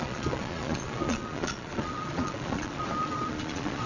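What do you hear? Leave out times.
Caterpillar 6015B hydraulic excavator travelling on its steel crawler tracks.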